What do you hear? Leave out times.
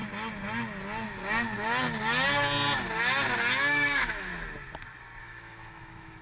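Two-stroke snowmobile engines revving hard in deep snow. The pitch rises and falls as the throttle is worked.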